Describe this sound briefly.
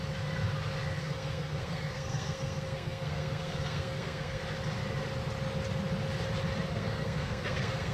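Bangladesh Railway diesel locomotive hauling bogie oil tank wagons at low speed. The engine gives a steady low rumble with a constant hum over it, with occasional wheel clicks, and grows slightly louder as it approaches.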